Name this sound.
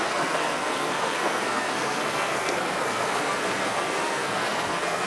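stream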